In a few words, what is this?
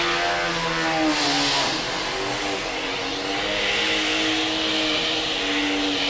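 vacuum cleaner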